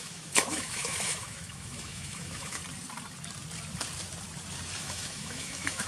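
Water splashing and sloshing as macaques swim and paddle through a river, with one sharp slap about half a second in.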